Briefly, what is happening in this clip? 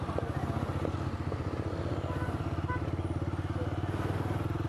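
Motorcycle engine running steadily while riding.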